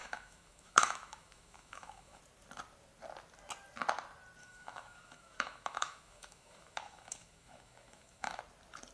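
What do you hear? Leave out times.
Dry white slate pencils being bitten and chewed: irregular sharp crunches throughout.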